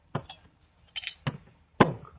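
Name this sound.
glass bottles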